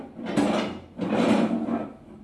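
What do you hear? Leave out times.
A 43-inch Xiaomi TV A Pro being shifted and seated on a wall-mount bracket.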